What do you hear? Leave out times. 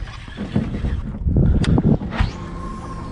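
Wind rumbling on the microphone over water lapping at an aluminium boat.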